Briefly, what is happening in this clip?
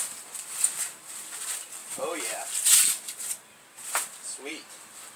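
Clear plastic wrapping on bow staves being cut and pulled open by hand: irregular crinkling and crackling, with sharp snaps of the plastic.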